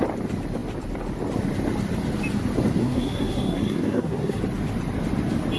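Wind rushing over the microphone with motorcycle engines running in a group ride. Two brief high beeps come through near the middle and again near the end.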